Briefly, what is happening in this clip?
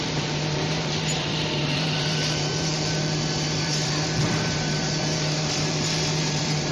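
Corrugated cardboard line with its automatic stacker running.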